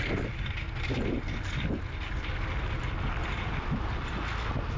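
Wind buffeting the microphone while riding along a road: a steady, fluttering low rumble mixed with road noise.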